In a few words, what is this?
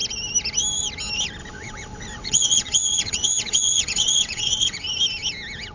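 predator call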